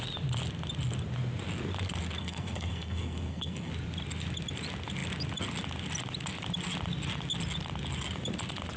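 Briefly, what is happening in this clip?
Baitcasting reel handled through a cast and retrieve.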